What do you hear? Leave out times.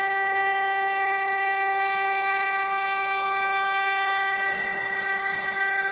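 VEM DS977 electric motor siren holding a steady tone.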